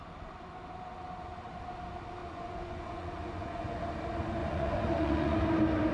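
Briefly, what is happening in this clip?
A train running through the station.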